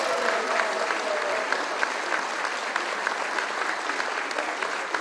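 Audience applauding in a hall: steady clapping that goes on evenly throughout.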